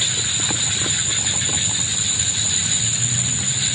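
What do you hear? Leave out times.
Steady high-pitched chorus of insects over a low, even rumble, continuing without a break.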